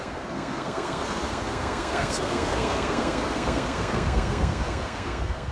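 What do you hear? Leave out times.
Ocean surf washing and breaking on a rocky shore, with wind buffeting the microphone.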